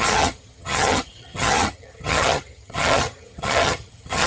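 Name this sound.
corn grater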